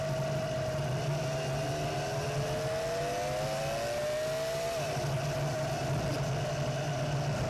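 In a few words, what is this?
buggy engine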